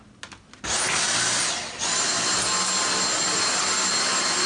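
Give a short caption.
Dyson V6 cordless stick vacuum lifted with a few handling clicks.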